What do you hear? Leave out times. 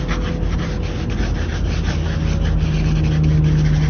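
Graphite pencil scratching and rubbing on sketchbook paper in quick back-and-forth shading strokes, over a steady low hum.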